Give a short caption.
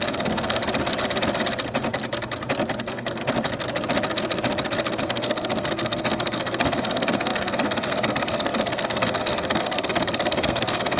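Domestic sewing machine running steadily at speed, sewing down an appliqué edge with a stitch that alternates straight stitches along the edge with bites to the left.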